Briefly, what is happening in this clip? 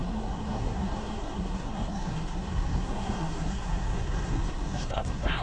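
Chevrolet Silverado's Duramax 6.6-litre V8 turbo-diesel pulling hard under full throttle, heard from inside the cab as a steady low engine drone mixed with road noise while the truck accelerates up to highway speed.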